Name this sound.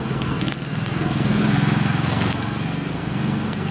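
vehicle engine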